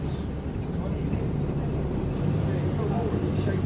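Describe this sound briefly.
Interior of a moving bus: the engine running and road noise, steady throughout.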